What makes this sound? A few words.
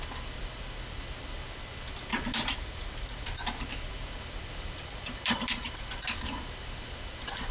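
computer keyboard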